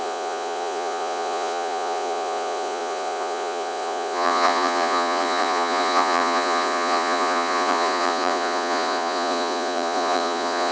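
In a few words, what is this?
lathe filing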